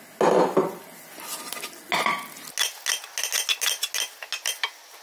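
Wooden spatula stirring diced tomatoes into minced meat in a nonstick frying pan: a louder scrape about half a second in, then a run of quick scrapes and taps against the pan.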